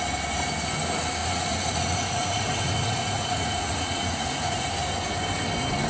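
Narrow-gauge steam locomotive 7A, an NA-class 2-6-2T, standing still with steam up. It gives a steady hiss of steam with a faint steady tone and a low hum beneath it.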